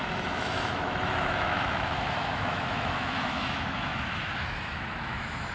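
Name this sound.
engine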